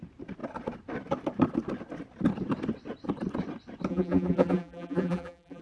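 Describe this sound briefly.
A small knife blade scraping and cutting around the rim of a rusty speaker's metal frame.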